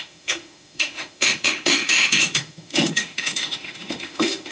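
Hex nuts, lock washers and steel carriage bolts clicking and clinking as the nuts are started by hand onto the bolt threads of a galvanized steel mounting bracket. The clicks come irregularly, sometimes in quick little runs.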